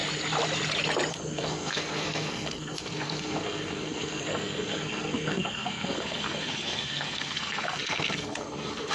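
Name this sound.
boat motor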